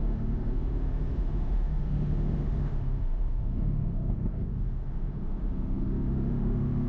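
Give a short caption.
Porsche 718 GTS engine heard from inside the cabin, accelerating hard through the gears: its pitch climbs and drops back at each upshift.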